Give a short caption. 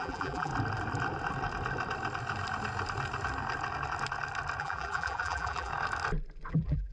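Underwater recording of a boat's engine and propeller drone carried through the water: a steady hum of several tones over a rough, churning low rumble.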